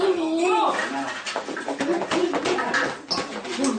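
A child's voice singing for about the first second, then wordless vocalising and babble over a run of short clicks and knocks.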